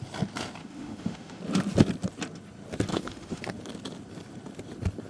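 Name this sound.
rustling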